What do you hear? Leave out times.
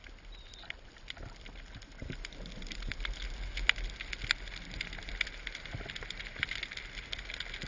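Underwater sound picked up through a camera housing mounted on a speargun: a low water rumble with many scattered small clicks and crackles.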